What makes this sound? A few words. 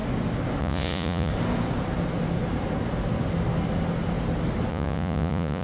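traffic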